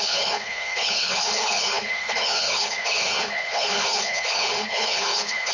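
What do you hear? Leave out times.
Drill Doctor XP2 drill bit sharpener running with a steady high whine while a drill bit is ground against its diamond wheel.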